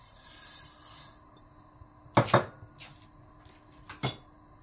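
Sesame seeds pouring from a bowl into a hot non-stick frying pan, a soft hissing patter that stops about one and a half seconds in. Then a few sharp kitchenware knocks: two close together midway, a faint one just after, and one near the end.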